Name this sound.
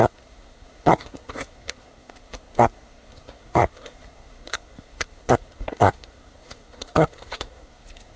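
desoldering pump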